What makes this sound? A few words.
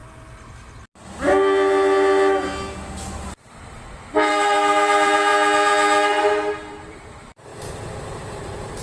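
train horn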